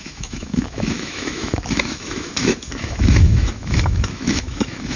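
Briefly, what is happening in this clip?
Biting into and chewing crisp strawberry-flavoured KitKat wafer bars close to the microphone: a run of short, sharp crunches.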